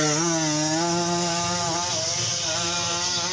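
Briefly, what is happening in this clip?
Small motorcycle engine revving hard as a trail bike climbs a steep dirt hill.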